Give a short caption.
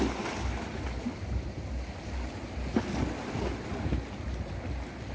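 Sea waves washing, with wind buffeting the microphone in a steady low rumble.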